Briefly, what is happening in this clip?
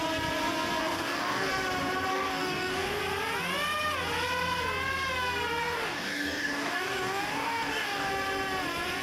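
Radio-controlled hovercraft's electric fans running. A steady fan tone holds while higher motor pitches rise and fall repeatedly as the throttle changes.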